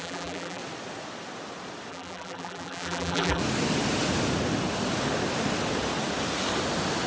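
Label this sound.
ocean waves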